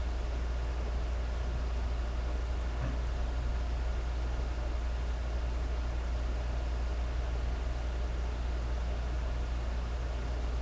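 Steady low electrical hum with an even background hiss, with one faint knock about two and a half seconds in.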